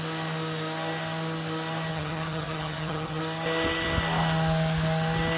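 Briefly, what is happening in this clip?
Corded electric orbital sheet sander running with a steady motor hum as its pad is worked over the wooden canoe hull.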